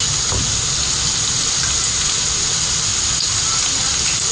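Vegetable manchurian balls deep-frying in hot oil in a kadai: a steady sizzle.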